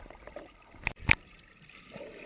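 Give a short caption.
Muffled underwater water movement picked up by a camera in a waterproof housing.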